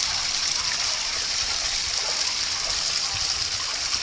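Small waterfall splashing steadily over stacked stones into a pond, with several dogs wading and splashing in the water.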